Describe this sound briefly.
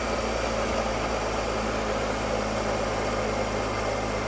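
Triumph Explorer motorcycle's three-cylinder engine running steadily on the move.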